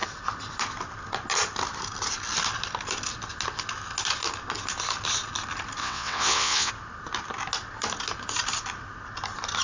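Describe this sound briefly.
Origami paper being handled and folded by hand: many short, crisp rustles, crinkles and taps as the sheets are creased and pressed flat.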